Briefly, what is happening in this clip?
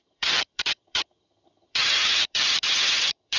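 Static-like hiss on a T-6 trainer's cockpit intercom, cutting in and out in about a dozen short bursts with dead silence between them, as the mic gate opens and closes.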